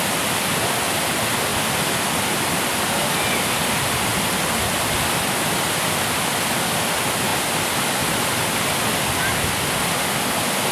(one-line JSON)
{"title": "Castle Park, High Street, Colchester, Colchester, Essex, UK - Colchester Weir", "date": "2014-01-15", "description": "Weir Recording in Colchester, slightly windy on a friday about 3 o clock.", "latitude": "51.89", "longitude": "0.90", "altitude": "9", "timezone": "Europe/London"}